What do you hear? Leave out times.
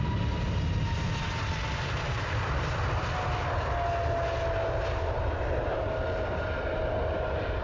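Boeing 747-8 freighter's four GEnx turbofans at takeoff thrust, building through the takeoff roll and liftoff.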